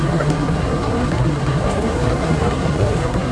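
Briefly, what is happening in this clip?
Ikarus EAG E95 bus's diesel engine heard from inside the cabin, running steadily as the bus drives.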